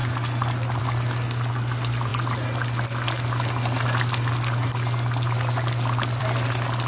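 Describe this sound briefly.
Pot of red beans and beef sausage bubbling at a simmer.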